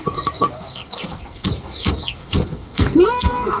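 A hand stone knocking down onto green jocotes on a stone grinding slab, crushing them: about six sharp knocks, roughly two a second, in the second half. Chickens call faintly in the background.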